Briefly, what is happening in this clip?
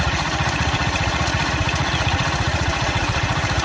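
A vehicle engine idling, a steady low rumble.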